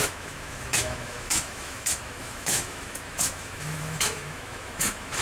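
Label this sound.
plastic packet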